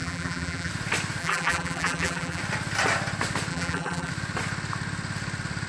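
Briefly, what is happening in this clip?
A small engine runs steadily with a low, rapid pulse.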